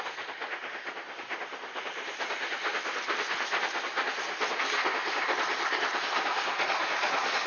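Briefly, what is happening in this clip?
Steam train approaching and passing, double-headed by two steam tank locomotives.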